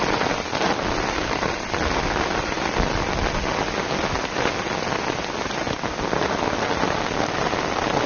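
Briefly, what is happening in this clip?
Heavy rain falling steadily on a wet paved road and roadside grass, a dense, even hiss with a few sharper drop hits.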